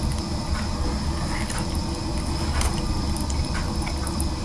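A person chewing a bite of sandwich close to the microphone: soft, wet mouth clicks and smacks scattered through, over a steady low hum.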